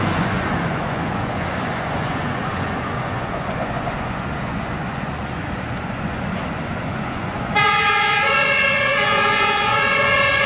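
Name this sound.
fire truck siren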